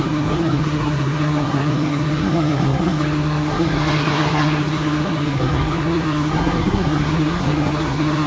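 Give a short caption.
Steady low engine hum, running at a constant speed without change.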